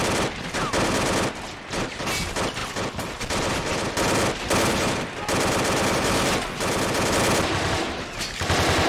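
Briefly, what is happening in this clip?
Sustained machine-gun fire: long rapid bursts of automatic gunfire with short lulls between them.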